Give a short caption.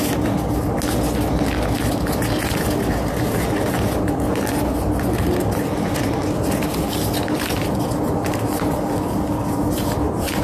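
Paper being folded and creased by hand on a plastic-covered table: scattered rustles, crinkles and soft taps, over a faint steady low hum.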